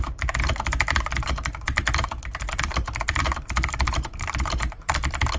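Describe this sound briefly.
Fast, continuous typing on a budget 60% mechanical keyboard.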